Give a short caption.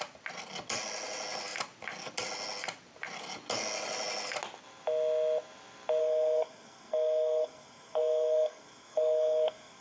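Rotary dial of a Northern Electric desk telephone turned and whirring back several times as a number is dialed.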